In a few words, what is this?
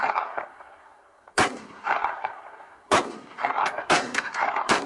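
pistol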